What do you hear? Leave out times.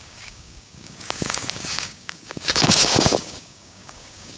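Handling noise from a phone held against clothing.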